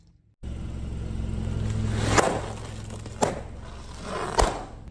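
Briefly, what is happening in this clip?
A car tyre rolls over a row of plastic disposable lighters, which crack and burst in a quick string of loud snaps. After a cut, a car runs low as its tyre rolls over small filled objects.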